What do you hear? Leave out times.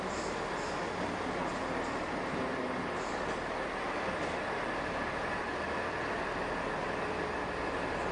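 Northern diesel multiple unit running slowly through the station: a steady diesel engine and rail noise.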